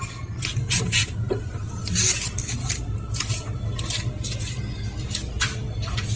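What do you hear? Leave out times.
Scattered clicks, knocks and scrapes of things being handled and set down on concrete, over a steady low background rumble.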